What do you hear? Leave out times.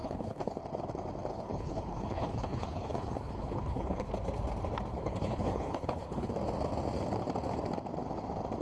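Globe Big Blazer cruiser skateboard rolling along a sidewalk of paving slabs, its wheels rumbling with repeated clicks over the slab joints.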